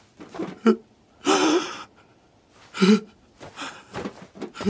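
A voice giving a series of short gasps and breathy sighs, about six in all, some voiced and some mostly breath, the longest a breathy exhale about a second in.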